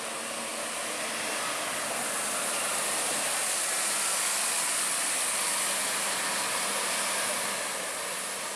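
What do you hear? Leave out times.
Scania K230UB bus's diesel engine and tyres as it drives off.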